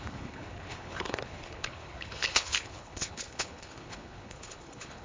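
A scatter of small clicks and light metallic scrapes as the telescopic metal elements of a 2-metre dipole antenna are pulled out and handled against a tape measure, the loudest about two and a half seconds in.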